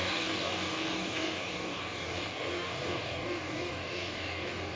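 Sonalika 750 tractor's diesel engine, fitted with a larger turbo and a modified injection pump, running steadily at about 2500 RPM in first gear while pulling a disc harrow. It holds its speed without labouring under the load.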